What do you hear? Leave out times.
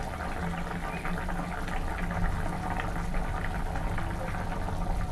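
Cucumber curry with added water bubbling steadily in a metal kadai on a gas stove as it comes up to the boil.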